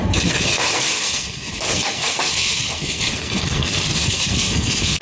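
Empty wire shopping cart rattling as it is pushed across parking-lot asphalt: a steady clattering hiss with scattered clicks, cutting off suddenly near the end.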